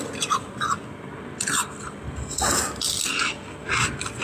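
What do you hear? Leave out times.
Freezer frost scraped loose with a metal spoon and crunched between the teeth, in many short, irregular bursts.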